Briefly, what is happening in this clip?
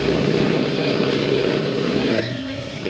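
Turbocharged diesel pickup engines at full throttle pulling a weight-transfer sled, a loud steady drone whose pitch creeps upward.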